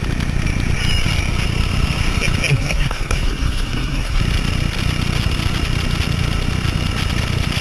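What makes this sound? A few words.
air compressor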